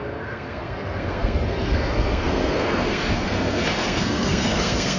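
Twin-engine wide-body jet airliner passing low overhead on approach with gear down, its engine noise growing steadily louder as it nears.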